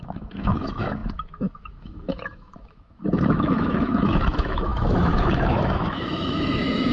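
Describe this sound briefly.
Scuba diver breathing underwater through a regulator: short hissing inhalations alternating with long, loud bursts of exhaled bubbles, about two breath cycles.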